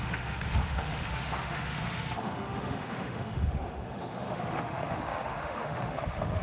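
A vehicle running at low speed: a steady low engine rumble under a broad hiss of road or wind noise, with a few faint ticks.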